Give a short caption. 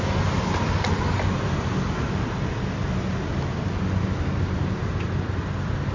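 Street traffic noise: a steady low rumble of vehicles.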